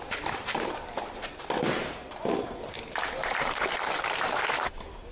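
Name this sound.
tennis ball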